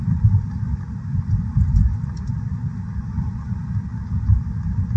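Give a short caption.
Car cabin noise while driving: a steady low rumble of engine and road.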